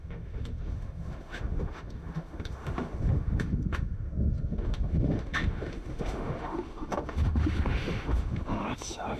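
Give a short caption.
Indistinct voices mixed with knocks and clatter from handling gear and buckets aboard a small boat.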